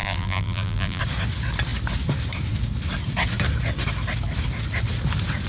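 Six-week-old German Shepherd puppies panting in short, irregular breaths while playing, with one sharp click about two and a half seconds in.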